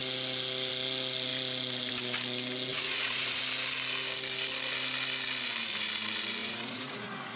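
Portable fire pump engine running at high revs, with water jets hissing from two hose nozzles. About two-thirds of the way through, the engine note falls away and the hiss dies down.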